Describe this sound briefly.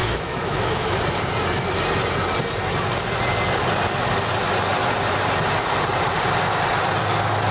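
A convoy of heavy WWII-era US Army trucks driving slowly past one after another, their engines running steadily, with the pitch shifting as each truck passes.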